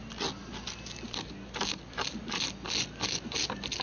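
A blade scraping the scales off a bluegill on a plastic cutting board: quick repeated scraping strokes, about three a second.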